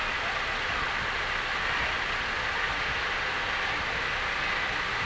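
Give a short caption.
Steady, even outdoor background noise, a hiss-like wash with no distinct sounds standing out.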